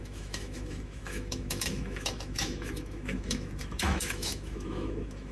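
Irregular light clicks and small plastic knocks as a nylon cable tie is threaded through a plastic switch backplate holding two push-fit pipes, with a slightly louder cluster of knocks a little past the middle.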